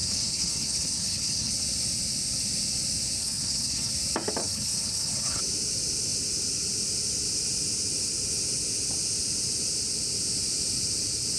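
Freshly poured Hoppy fizzing in a glass beer mug, a steady high hiss. About four seconds in, the glass gives one short ringing clink.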